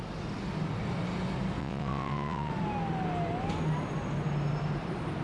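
City traffic rumble with a distant siren: one wail that glides down in pitch and then back up about halfway through.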